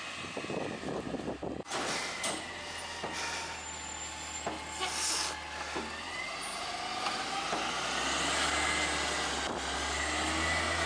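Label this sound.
garbage truck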